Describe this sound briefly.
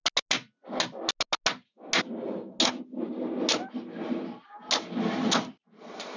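Small magnetic balls snapping together in quick runs of sharp clicks as bars of them are pushed into place, with rattling between the clicks.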